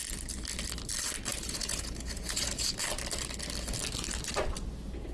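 A foil trading-card pack wrapper being torn open and crinkled by hand, in several short, faint rustling bursts.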